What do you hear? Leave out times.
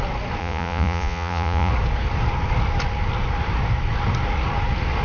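Wind buffeting the microphone of a handlebar-mounted camera on a road bike in motion, with the rush of tyres rolling on concrete: a loud, steady, fluttering rumble, with a faint steady tone underneath.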